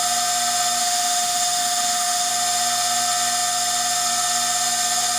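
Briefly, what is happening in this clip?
High-speed CNC engraving spindle, at around 40,000 RPM, whining steadily as its freshly reground sharp cutter engraves the glass of a beer bottle.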